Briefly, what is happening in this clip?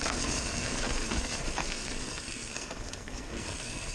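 Mountain bike ridden fast down a dirt forest trail: knobby tyres rolling and crackling over dirt, leaves and roots, with the bike rattling over bumps and a few harder knocks.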